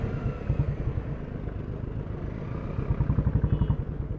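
Royal Enfield Bullet 350's single-cylinder engine running at low revs, its exhaust giving a steady, even thump of firing pulses. The beat eases off in the middle and comes back stronger near the end.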